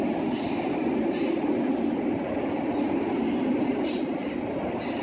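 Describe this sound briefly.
An EU07 electric locomotive and its train of passenger coaches roll past at station-entry speed, with a steady rumble and many short clicks of wheels crossing rail joints.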